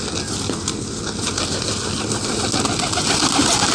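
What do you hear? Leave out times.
A flock of gola pigeons cooing, with many scattered sharp clicks among them.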